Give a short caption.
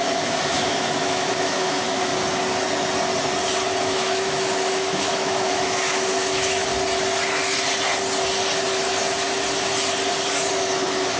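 Vacuum cleaner (Hoover) running steadily with a constant motor hum, sucking up the water that spills from the boiler's heat exchanger as it is unscrewed.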